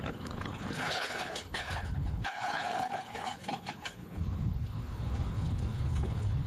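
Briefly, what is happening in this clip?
A floor jack being pumped under a pickup, a fast rattle of clicks.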